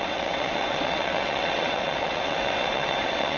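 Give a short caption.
Diesel locomotive-hauled passenger train pulling out: a loud, steady engine drone with a steady whine on top.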